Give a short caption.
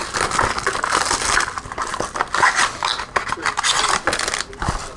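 Plastic shrink wrap and a foil wrapper on a baseball card box being torn open and crumpled by hand. It is an irregular crinkling.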